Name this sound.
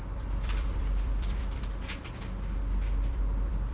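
train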